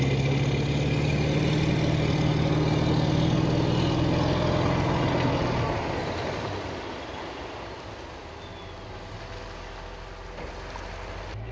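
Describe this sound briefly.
AAV7 amphibious assault vehicles' diesel engines running as the vehicles swim through the water and come ashore.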